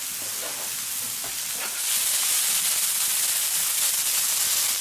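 Minced-meat patties frying on a steel fire-plate griddle: a steady sizzling hiss that grows louder about two seconds in.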